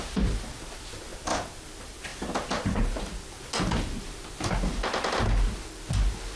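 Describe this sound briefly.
Footsteps and scuffs on wooden stage floorboards as a person gets up and walks across: soft, irregular knocks.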